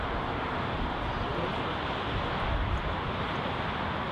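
Boeing 777 jet engines passing close by, a loud, steady rush of engine noise.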